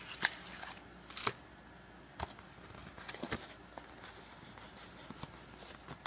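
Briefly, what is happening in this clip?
Unboxing handling sounds of a cardboard card-game box and its contents: scattered sharp clicks and taps.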